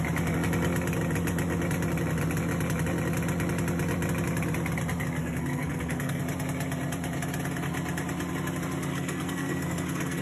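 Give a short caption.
Yamaha RD350's air-cooled two-stroke parallel twin running.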